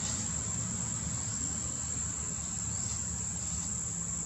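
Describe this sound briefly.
Forest insects droning with one steady high-pitched tone, over a low rumble, with faint short chirps now and then.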